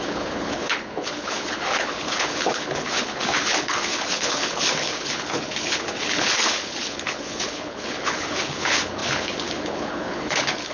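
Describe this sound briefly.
Plastic packaging rustling and crackling, with cardboard being handled, as a replacement laptop LCD panel in a blue plastic bag is taken out of its box. Irregular knocks and crackles come throughout.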